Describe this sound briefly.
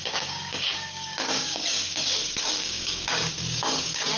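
A metal ladle stirring and scraping around a metal wok in repeated clinking strokes while garlic and ginger sizzle in hot oil.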